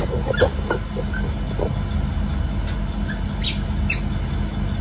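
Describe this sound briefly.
Baby macaques giving short, high squeaky calls.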